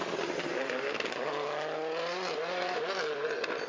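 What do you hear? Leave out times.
Ford Fiesta WRC rally car's turbocharged four-cylinder engine revving up and down through a hairpin as it approaches, passes close and pulls away.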